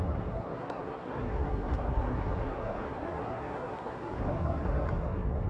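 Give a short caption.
Loud, steady rumbling roar of noise from the show's soundtrack, swelling and dipping slightly.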